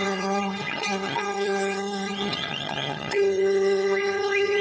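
Truck air horns sounding as lorries pass: a steady blast that breaks off briefly about a second in and stops past two seconds, then a second, higher-pitched horn sounding from a little after three seconds.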